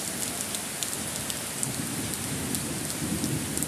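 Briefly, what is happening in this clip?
Steady rain falling on a concrete path and garden plants: an even hiss with scattered ticks of drops.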